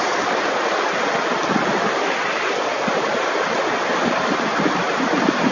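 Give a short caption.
Steady rush of a fast, partly iced-over Himalayan mountain stream running over rocks.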